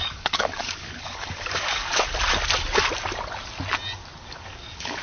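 Hands digging and scooping in wet mud at a crab burrow: a run of irregular squelches and wet slaps, thickest in the middle.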